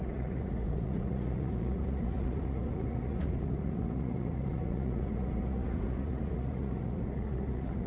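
Mercedes-Benz O530G Citaro G C2 articulated city bus heard from inside the passenger cabin while driving: its engine and Voith D864.6 automatic gearbox give a steady low hum over road noise, the pitch drifting down a little and back up.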